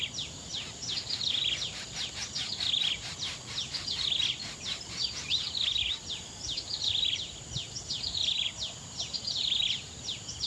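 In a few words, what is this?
bird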